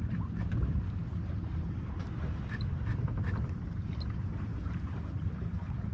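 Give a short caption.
Steady low wind rumble on the microphone aboard a small sailing boat under way, with light splashing and trickling of water along the hull.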